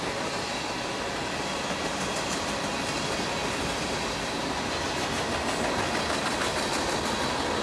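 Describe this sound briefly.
Freight cars of a Norfolk Southern manifest train rolling past at speed: a loud, steady rumble and clatter of steel wheels on the rails.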